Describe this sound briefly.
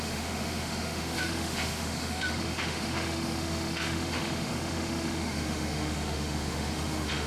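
Heavy diesel engines of two excavators running, the engine note stepping up as they work under load to free the one bogged in mud.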